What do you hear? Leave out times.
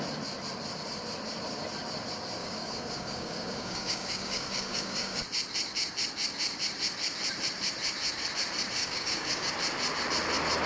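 Cicadas singing in a tree.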